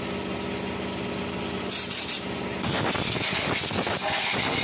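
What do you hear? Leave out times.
A steady machine hum.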